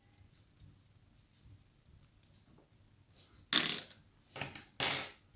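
A brass pin-tumbler lock cylinder being taken apart by hand: faint small metal clicks as a tension wrench works at the screws of its rear cam plate, then three louder, short scraping noises from handling the metal parts about three and a half to five seconds in.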